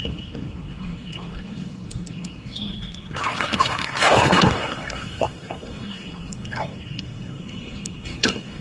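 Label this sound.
fish splashing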